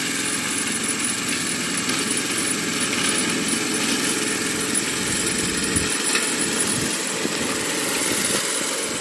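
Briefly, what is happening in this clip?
Small engine of a ride-on miniature railway locomotive running steadily, growing gradually louder as the train draws closer.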